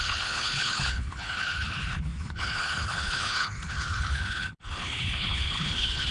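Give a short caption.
Small electric motors and plastic gearboxes of toy RC construction vehicles whirring, with sand crunching under them.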